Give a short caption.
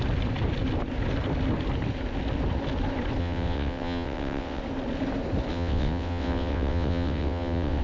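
Motorcycle engine running steadily under way, with wind rushing over the microphone.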